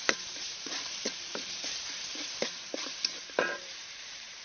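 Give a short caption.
Oil sizzling in a metal wok, with a wooden spatula scraping and knocking against the pan as the food is stirred.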